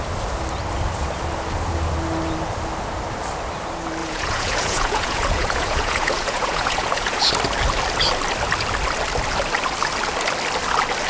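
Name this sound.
creek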